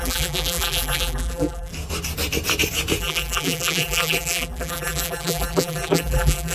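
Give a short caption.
Sandpaper rubbed back and forth by hand over a hardened repair patch on a plastic frame, a dense scratchy sanding sound.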